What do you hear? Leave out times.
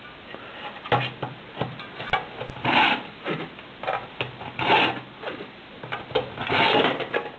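Fine-toothed razor saw cutting through a plastic Polaroid camera body by hand, in quick back-and-forth strokes.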